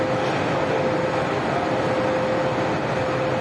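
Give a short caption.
Siemens VAL 208 NG rubber-tyred metro train running through a tunnel, heard from on board, with a steady rolling rumble.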